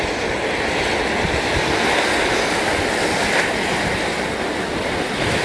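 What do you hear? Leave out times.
Wind buffeting the microphone over the steady wash and slosh of harbour water churned up by a ship passing close alongside the quay.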